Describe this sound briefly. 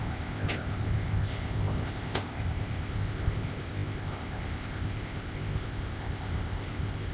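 Steady low road rumble of a moving ambulance, heard from the patient compartment, with occasional short knocks and rattles.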